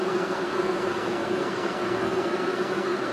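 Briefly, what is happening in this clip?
Russell Hobbs electric kettle switched on and heating water.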